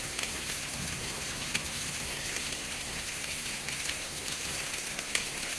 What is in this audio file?
Soundscapes > Nature
Recorded indoors near an open door, using a Razer Seiren X and a Macbook Pro.